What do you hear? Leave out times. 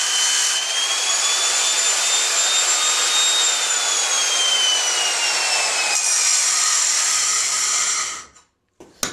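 Angle grinder running under load, its whine sinking and rising in pitch as it grinds down the seized steel inner bushing sleeve on a 1989 Isuzu Trooper upper control arm shaft.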